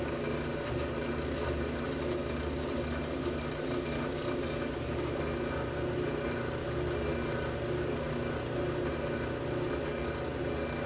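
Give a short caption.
Dust-collection vacuum and drill press running together while a hollow-chisel mortiser plunges into wood.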